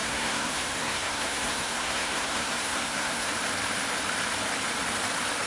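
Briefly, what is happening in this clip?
Pond fountain spraying water up and splashing back onto the surface: a steady rushing hiss with no breaks.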